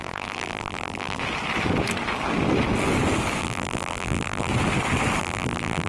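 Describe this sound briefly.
Mountain bike rolling fast down a gravel trail: tyres crunching and rattling over the gravel, with wind rushing over a helmet-mounted camera's microphone.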